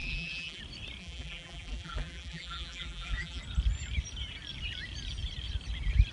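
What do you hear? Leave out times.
Many wild birds chirping and calling over one another.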